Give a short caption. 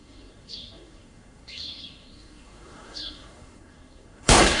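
A few faint bird chirps over quiet outdoor background.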